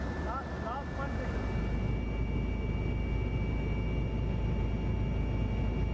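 Helicopter turbine engine running: a steady high whine over a hiss, with a low rumble that comes in about a second in. A few short shouts sound in the first second.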